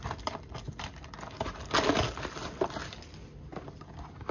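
Plastic shrink wrap being torn off a trading card box and crinkled, a run of irregular crackles with a louder burst about two seconds in.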